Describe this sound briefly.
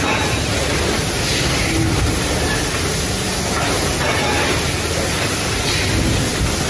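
Plastic cup thermoforming machines running on a factory floor.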